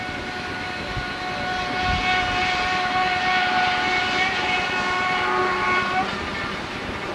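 Freight train cars rolling past on the rails, with a high, several-toned steady squeal from about one and a half to six seconds in.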